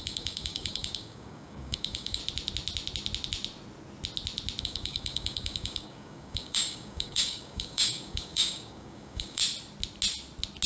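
A single stock linear mechanical keyboard switch from the Leobog K81 (POM stem, clear polycarbonate housing) worked by hand without a keycap. First come three runs of quick clicks, about ten a second. After that come slower single presses, each a sharper click.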